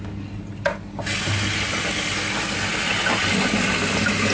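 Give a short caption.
Tap water running into a sink as a steady hiss.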